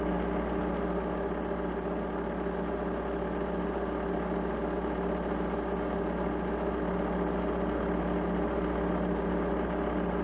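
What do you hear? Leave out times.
A steady, unchanging mechanical drone: a hum made of several constant tones, with no breaks or changes.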